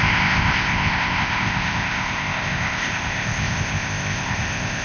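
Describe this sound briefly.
Tracked combine harvester running steadily while cutting corn: a continuous engine drone with a steady high whine from the machine.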